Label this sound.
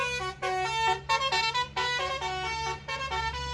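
bus horn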